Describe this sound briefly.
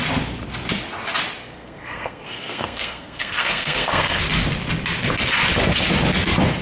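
A boxer's claws clicking and scuffing on a hard plank floor as it moves about playing with a plush toy.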